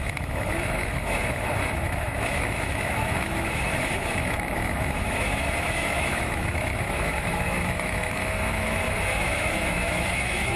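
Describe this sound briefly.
Drift car engines heard from inside the cockpit, revving up and down continuously under hard driving, over a loud rush of noise.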